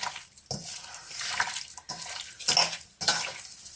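Hands mixing raw chicken pieces with chilli powder and salt in a stainless steel bowl: wet squelching strokes, several of them at irregular intervals, with the meat slapping against the steel.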